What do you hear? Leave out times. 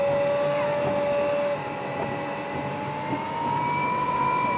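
Steady low in-cab drone of a Volvo FMX truck's diesel engine while the truck is cruising.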